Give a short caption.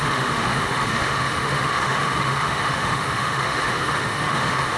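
Motorbike riding at a steady cruise, heard from a camera on the bike.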